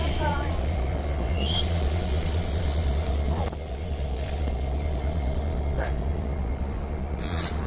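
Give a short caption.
Slow-moving Union Pacific train backing past: a steady low rumble of the diesel locomotive and the cars rolling on the rails.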